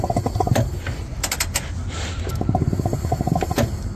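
Ratchet clicking in bursts of about a second with short pauses, turning a Detroit Series 60 diesel over slowly by hand to bring the piston up toward top dead center.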